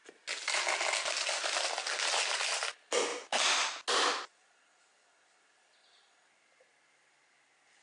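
Dried chillies rustling and crackling against a clear plastic airtight storage container for about two and a half seconds. Then three loud snaps about half a second apart as the container's locking lid is pressed shut.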